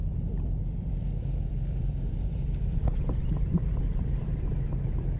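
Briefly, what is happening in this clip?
A boat engine running steadily at low revs.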